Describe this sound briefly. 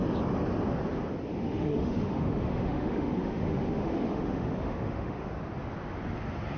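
Wind buffeting the microphone over the steady wash of surf on the beach.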